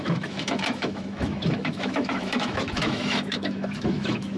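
Fishing reel clicking irregularly while a hooked bream is played and reeled in, with a steady low hum underneath.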